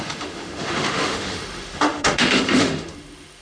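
Freight elevator's sliding doors running with a rumble and a cluster of metallic clanks late on, after which the noise stops.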